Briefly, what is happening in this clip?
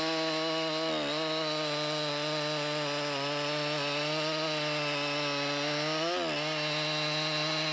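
Two-stroke chainsaw revving up and down several times, falling back toward idle in between.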